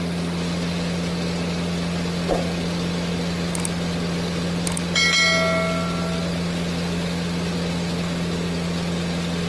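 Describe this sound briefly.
Rice mill machinery running with a steady, unchanging low hum.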